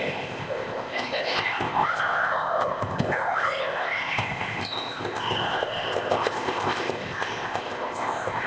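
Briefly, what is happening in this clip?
Volleyball rally in a gymnasium: players' and spectators' shouts and calls echoing in the hall, with thuds of the ball being served and hit.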